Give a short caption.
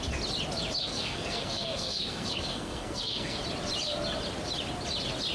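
Small songbirds chirping.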